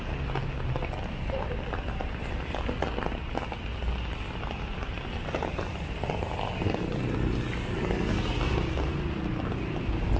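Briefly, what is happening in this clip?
Light rain pattering on an umbrella in many small ticks, over the steady hiss of traffic on a wet road.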